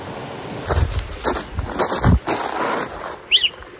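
Dry leaves and twigs rustling and crunching in a run of irregular bursts with dull thumps, starting about a second in, like steps or movement through leaf litter. A brief high chirp comes near the end.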